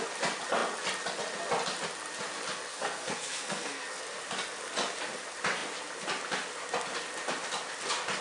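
Sliced peppers, onions and tomato paste sizzling in a hot wok while being stir-fried, with the spatula knocking and scraping against the pan at irregular moments.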